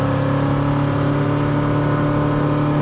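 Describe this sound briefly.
Outboard motor driving a boat at speed.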